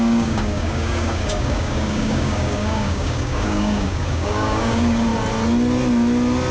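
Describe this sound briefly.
A small racing car's engine revving hard, heard from inside the cabin. Its pitch climbs and drops again and again as the car accelerates, shifts and brakes through a slalom course.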